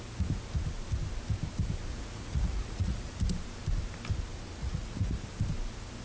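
Computer keyboard keystrokes, heard as dull, low thuds at an irregular typing pace of a few a second, with a faint click now and then.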